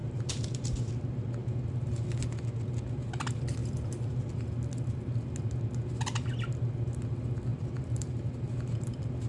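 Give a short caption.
Budgerigars pecking and husking seed in terracotta dishes.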